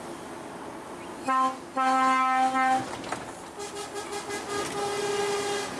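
Truck air horn sounded: a short loud blast about one and a half seconds in, then a longer blast of about a second, over the steady drone of the cab. A fainter, higher-pitched horn follows for about two seconds.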